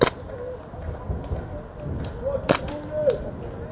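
Airsoft MP7 firing two single shots about two and a half seconds apart, each a short sharp crack, with fainter clicks of other shots in between.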